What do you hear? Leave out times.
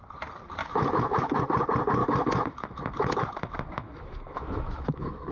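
Airsoft game sounds: a busy run of sharp clicks and knocks from gear and movement.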